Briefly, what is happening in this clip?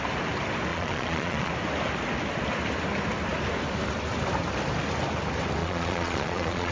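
Fast, shallow river rushing over rocks, a steady wash of water.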